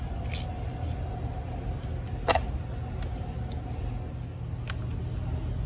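Light clicks and taps of a metal intake block-off adapter being handled and slid onto a chainsaw's carburetor mounting studs, with one sharper click about two and a half seconds in, over a steady low hum.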